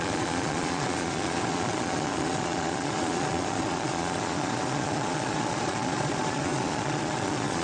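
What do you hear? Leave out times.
Towing motorboat's engine running steadily at speed, a constant hum, with wind noise on the microphone.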